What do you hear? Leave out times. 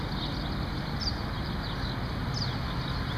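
Open-air ambience.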